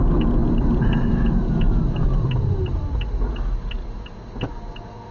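Car's turn-signal indicator clicking steadily inside the cabin, about three clicks a second. Under it, road and engine noise fade as the car slows to a stop, with a whine falling in pitch.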